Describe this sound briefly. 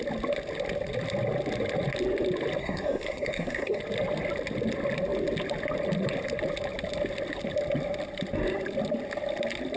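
Muffled underwater water noise: gurgling and sloshing with scattered small clicks over a steady hum.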